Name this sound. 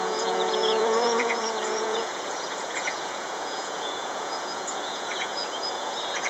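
insect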